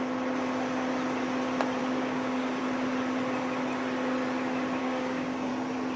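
RustBusters spray-welding machine humming steadily at idle with the gun not spraying: one steady mid-low tone over a light hiss. A single sharp click about one and a half seconds in.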